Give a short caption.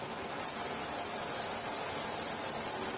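Water running from a shower into a bathtub.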